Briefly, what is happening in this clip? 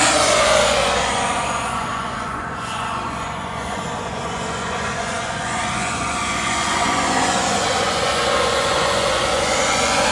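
Turbine-powered RAW 700 model helicopter flying low and hovering: a steady turbine whine mixed with rotor noise.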